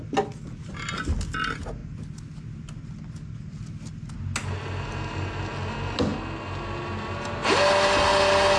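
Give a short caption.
Clicks and knocks of a new spool of wire being loaded into a MIG welder.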